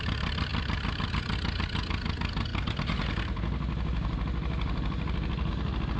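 Antique farm tractor engines idling, not under load: a steady low rumble with rapid firing pulses. The brighter, rattly upper part of the sound drops away about three seconds in, leaving the low rumble.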